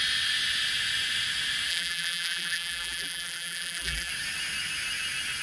種瓜坑, 成功里, Taiwan - Cicada sounds
Birds singing and Cicada sounds, Faced woods
Zoom H2n MS+XY